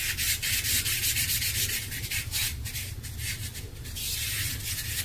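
Charcoal pencil rubbing and scratching on drawing paper in quick back-and-forth shading strokes, with short pauses between runs.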